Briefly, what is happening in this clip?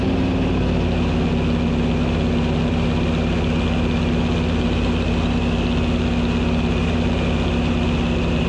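Yak-3 fighter's piston engine and propeller heard from inside the cockpit in flight: a loud, steady drone with airflow noise.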